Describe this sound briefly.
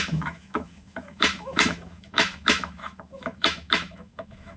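Kitchen knife cutting raw russet potatoes on a wooden cutting board.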